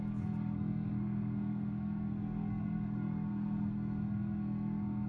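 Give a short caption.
Steady cabin drone inside a Boeing 777-200 climbing after takeoff: engine hum with a strong low steady tone under a rushing airflow noise, unchanging throughout.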